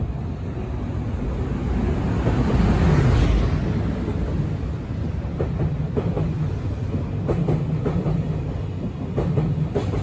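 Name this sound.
freight train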